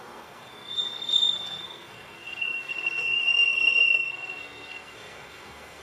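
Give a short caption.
Hokuriku Railroad Ishikawa Line electric train's wheels squealing on a sharp curve, over the running of the train. Three high squeals.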